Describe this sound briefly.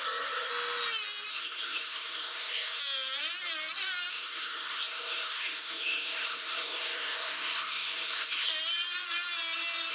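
Dremel rotary tool with a cutoff wheel.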